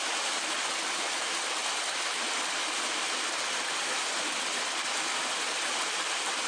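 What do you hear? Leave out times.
Steady hiss of running water, with no distinct knocks or other events.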